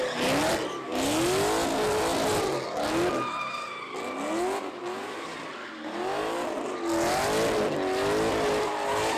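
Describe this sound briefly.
Cars doing donuts and burnouts: engines revving hard, their pitch swinging rapidly up and down, over squealing, skidding tyres.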